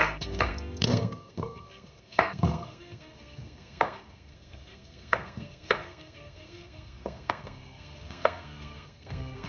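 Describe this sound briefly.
Chef's knife chopping peeled raw potatoes on a wooden cutting board.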